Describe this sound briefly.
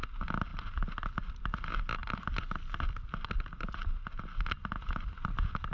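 Mountain bike ridden over a rough cross-country trail: constant rattling and quick knocks from the bike, over a low wind rumble on the microphone.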